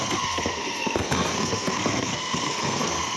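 Professional aerial fireworks firing from a truck bed: a dense, continuous crackling and popping, with whistles that fall slightly in pitch recurring about every second.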